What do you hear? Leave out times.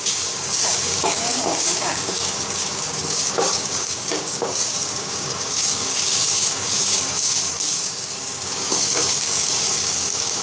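Khua kling curry paste sizzling in hot oil in a wok while it is stirred, with scattered scrapes and clinks of the utensil against the pan.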